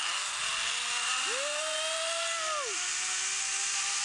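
Zipline trolley pulleys running fast along a steel cable: a loud rushing hiss with a thin whine that slowly rises in pitch. About one and a half seconds in, a separate higher note swells up, holds and drops away after about a second and a half.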